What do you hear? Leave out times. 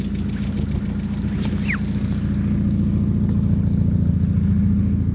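Mazda Miata's four-cylinder engine idling steadily while a snow shovel scrapes packed snow around the front wheel in a few short strokes.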